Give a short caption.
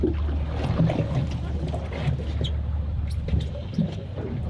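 Water sloshing and trickling against the hull of a drifting fishing boat.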